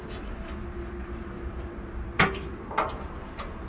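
Hand tools and metal parts clicking and knocking a few times, the loudest about two and a half seconds in, over a low steady rumble.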